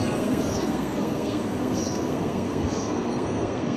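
Wire whisk beating thick gram-flour (besan) batter in a bowl: a steady wet swishing with light clicks of the wires against the bowl every second or so.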